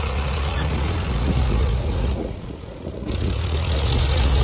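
Eicher 557 tractor's diesel engine running under load while it pulls a rotavator through the soil, a steady low rumble with dense mechanical noise over it. The noise drops away for about a second near the middle, then comes back.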